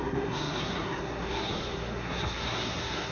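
Steady low hum of a motorboat engine running, with a faint steady high tone above it and two light knocks, about a second and two and a half seconds in.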